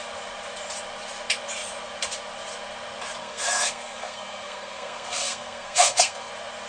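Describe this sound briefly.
About ten short scraping and rubbing noises, scattered irregularly, from lumber and tools being handled on a concrete floor.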